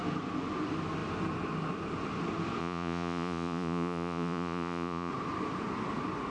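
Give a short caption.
Alstom NS-93 rubber-tyred metro train running through the station, with an electric whine that glides up and down in pitch over a steady rumble.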